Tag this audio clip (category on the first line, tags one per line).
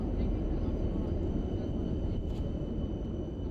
Sound effects > Vehicles
rail
tram
vehicle